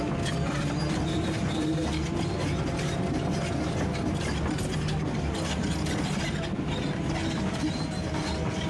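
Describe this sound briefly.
Komatsu 170 excavator travelling on its tracks: the diesel engine runs steadily under a continuous clanking and rattling of the track links.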